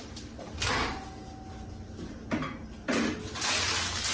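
Sharp clunks of a kitchen door being opened and shut: a loud knock about a second in and a heavier clunk about three seconds in, with a faint steady tone in between.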